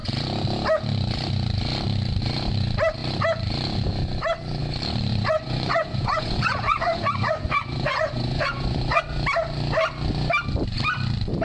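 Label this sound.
dog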